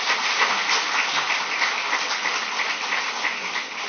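Audience applauding, a dense patter of many hands clapping that eases off near the end.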